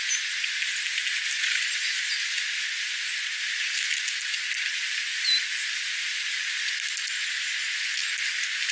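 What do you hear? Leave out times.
Birds feeding on seed scattered over gravel: scattered small ticks and taps of pecking over a faint steady hiss, with a few brief high chirps.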